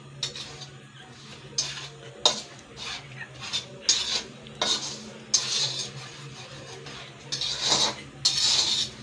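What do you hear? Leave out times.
Metal spoon scraping and clinking against a karahi as dry semolina is stirred and turned while it roasts, in irregular strokes with sharp clinks.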